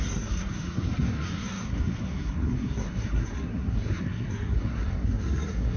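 Distant whine of an FMS F-16's 80mm electric ducted fan as the RC jet flies past high overhead. The whine is faint and drifts slowly in pitch over an uneven low rumble.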